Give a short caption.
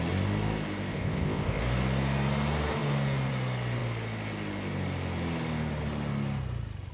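Honda Vario 125 scooter's single-cylinder four-stroke engine idling.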